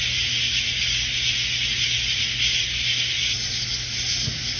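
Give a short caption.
Steady background hiss with a low hum underneath, with no distinct events.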